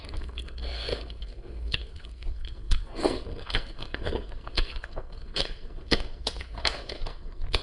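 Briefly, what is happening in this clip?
Close-miked eating of braised fish with chopsticks.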